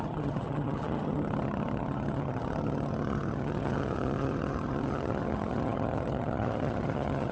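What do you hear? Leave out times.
Motorcycle engine running as the bike rides along a road at speed.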